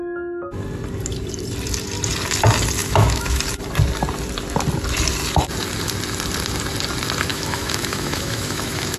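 Spice-battered ivy gourd strips sizzling as they fry in coconut oil in a nonstick pan. The sizzle starts about half a second in and holds steady, with a few sharp clicks along the way.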